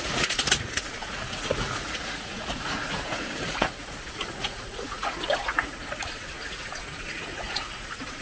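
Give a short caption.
Shallow swamp water trickling and lightly splashing as a fishing lure is worked across the surface, with scattered small clicks and taps.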